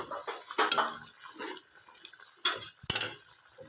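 Metal spoon stirring a watery potato curry in a metal pot, clinking against the pot several times, loudest about a second in and again near three seconds, with a wet sloshing of the gravy between.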